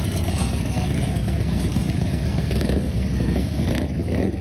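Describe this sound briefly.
A procession of motorcycles, mostly heavy touring bikes, riding slowly past one after another, their engines running loud and low without a break.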